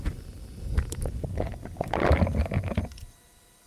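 Handling noise right at the microphone as the camera is moved: a low rumble with rubbing, scrapes and light knocks, loudest about two seconds in, then cutting off abruptly about three seconds in.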